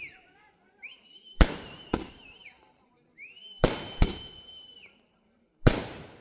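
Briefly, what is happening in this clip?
240-shot aerial fireworks cake firing: about eight sharp bangs of shells launching and bursting, with three high whistles in between.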